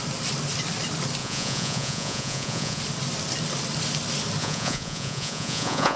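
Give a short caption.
Fried rice sizzling steadily in a wok over a gas flame while it is stirred and pressed with a spatula, with a few louder scrapes of the spatula against the pan now and then.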